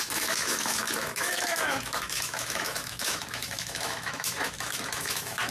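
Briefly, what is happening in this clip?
Clear plastic packaging crinkling and crackling with many quick irregular clicks as an action figure and its parts are worked out of a plastic bag.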